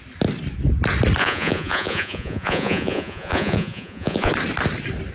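Fireworks going off: an irregular string of sharp bangs and crackling pops, several a second at times, from aerial shells bursting.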